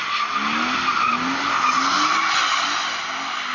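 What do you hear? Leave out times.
BMW 325i (E36) with its 2.5-litre straight-six revving up and down in repeated short rises while the rear tyres squeal continuously as the car drifts in circles on wet asphalt.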